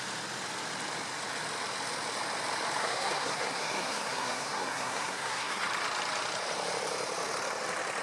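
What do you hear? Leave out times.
Vintage farm tractor engines running as a line of tractors drives past one after another.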